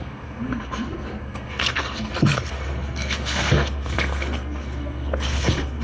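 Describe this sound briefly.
Pages of a thick hardcover photobook being turned by hand.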